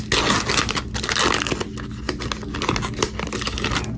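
Crinkling and rustling of a torn plastic trading-card pack wrapper and a stack of baseball cards being handled, in irregular bursts with sharp clicks.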